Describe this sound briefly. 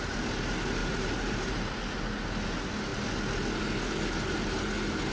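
Steady engine and road rumble heard from inside the cab of a Tata goods truck on the move.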